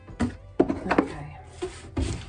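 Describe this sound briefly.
Greeting cards and envelopes being handled and sorted: paper rustling and sliding, with several sharp taps and knocks as cards and the card box are set down on a wooden desk.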